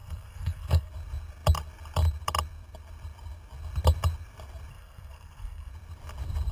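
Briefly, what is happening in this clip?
Wind rumbling on the microphone of a boom-mounted camera on a windsurfer under sail, with water hissing and splashing against the board and rig and frequent small clicks and rattles from the mount and gear.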